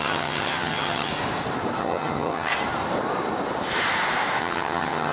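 Steady rushing noise with no clear pitch, growing louder and brighter about three and a half seconds in.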